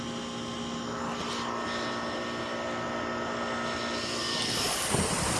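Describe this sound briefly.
Goodman heat pump outdoor unit running, a steady mechanical hum made of several held tones.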